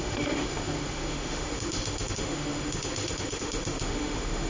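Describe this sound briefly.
Computer keyboard typing: several short runs of quick key clicks, over a faint steady low hum.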